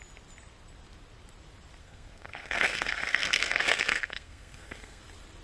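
A crackling rustle, loud for about a second and a half from about halfway in, made of many fine crackles, then a single short click near the end.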